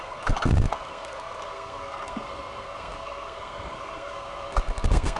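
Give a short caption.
MIG welder stitch-welding a thin sheet-metal patch into a van door.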